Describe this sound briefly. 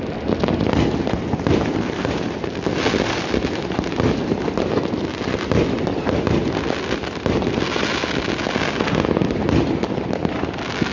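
Many fireworks going off at once across a city.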